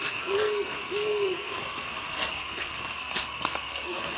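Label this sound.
owl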